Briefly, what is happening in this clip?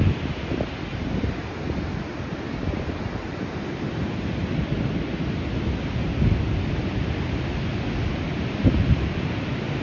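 Ocean surf breaking and washing up the beach in a steady rush.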